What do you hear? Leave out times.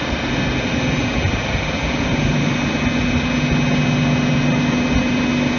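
Red DB electric multiple unit at the platform.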